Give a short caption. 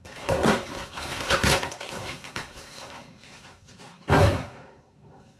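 Cardboard mailer being pulled open and handled: rustling and scraping with several knocks.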